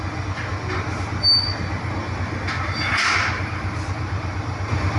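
TransPennine Express Class 397 electric multiple unit pulling away and drawing off, a steady low hum. A short high squeal comes a little under one and a half seconds in, and a brief sharp noise about halfway through is the loudest moment.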